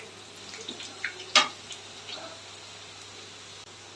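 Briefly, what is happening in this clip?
Cabbage pakoras deep-frying in hot oil in a kadai.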